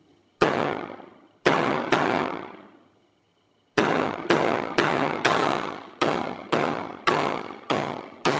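Hammer striking a wooden dresser drawer: three separate blows, then steady hammering at about two blows a second. Each blow rings on and dies away in a reverberant room.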